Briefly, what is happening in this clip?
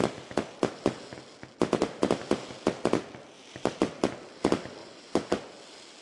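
Fireworks going off in a dense, continuous run of sharp cracks and pops.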